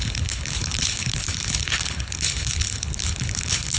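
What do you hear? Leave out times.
Wood bonfire burning, crackling with frequent irregular sharp pops and snaps over a steady hiss.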